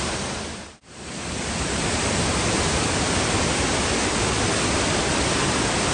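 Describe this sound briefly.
Steady rushing of an indoor waterfall spilling over artificial rockwork.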